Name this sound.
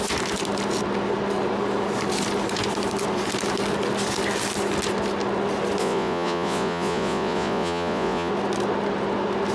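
paper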